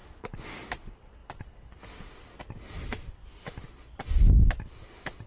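A hiker's heavy breathing while climbing, with scattered scuffs and clicks of footsteps. A loud low rumble on the microphone comes about four and a half seconds in.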